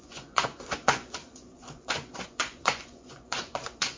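A deck of oracle cards being shuffled by hand: a run of irregular soft clicks and slaps, several a second.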